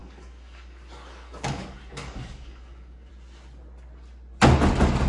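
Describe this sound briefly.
Wooden front door slammed shut.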